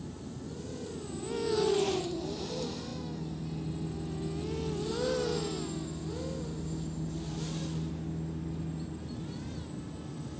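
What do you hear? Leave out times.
Mini 250-size FPV racing quadcopter flying.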